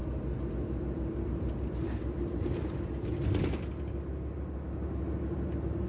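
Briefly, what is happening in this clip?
Articulated city bus heard from inside while driving: a steady low drone of engine and road noise.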